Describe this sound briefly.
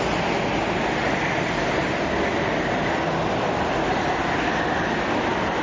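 Several small go-kart engines running together on an indoor track, a steady loud drone whose pitch rises and falls a little as the karts accelerate and brake through the corners.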